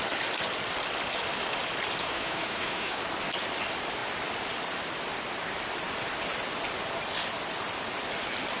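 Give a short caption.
A steady, high-pitched drone of insects such as crickets and katydids in summer woodland.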